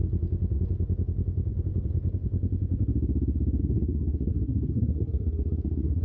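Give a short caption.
Side-by-side UTV engine running at low speed.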